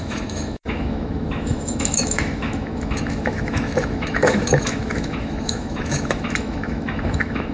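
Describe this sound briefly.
Two cats chewing and crunching dry kibble from ceramic bowls: a steady run of small crunches.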